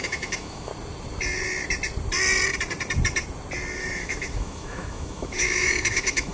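Helmeted guineafowl calling: five bursts of harsh, fast rattling chatter, each a second or less long.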